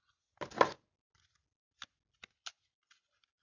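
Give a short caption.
Handling noises of unboxing a smartphone: scattered knocks and rustles of cardboard box parts and small accessories on a wooden table, with a few sharp thunks.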